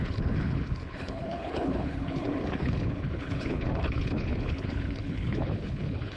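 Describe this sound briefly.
Mountain bike in motion: a tyre and drivetrain hum that rises and falls in pitch with speed over the pump track's rollers, with frequent knocks and rattles from the bike.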